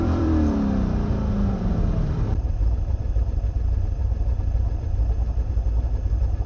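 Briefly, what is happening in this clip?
Car engine heard from inside the cabin on an autocross run, its pitch repeatedly rising and falling as it accelerates and lifts between cones.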